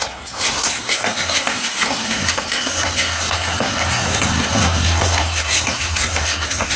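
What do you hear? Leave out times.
Cupcake batter being stirred by hand in a stainless steel bowl: quick, continuous scraping and rubbing strokes of the utensil against the bowl.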